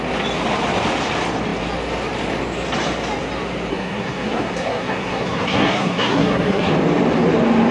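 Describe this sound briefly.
Long-reach Sumitomo SH250 excavators demolishing brick-and-concrete buildings: a steady mechanical clatter of machinery and breaking rubble, with several sharper crunches of masonry through it.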